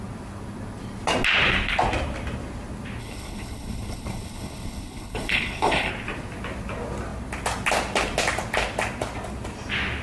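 Pool break shot: a loud crack as the cue ball smashes into the racked balls about a second in, then balls clacking off one another. Further sharp ball clicks come a few seconds later, and a quick run of clicks near the end.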